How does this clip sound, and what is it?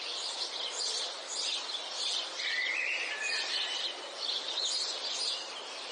birds in my garden and neighbourhood
spring, birds, bird, nature, birdsong, field-recording